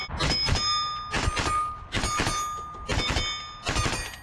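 A semi-automatic .22 WMR (22 Magnum) AR-15 rifle firing a string of shots, several coming in quick pairs. Struck steel plate targets ring after the hits.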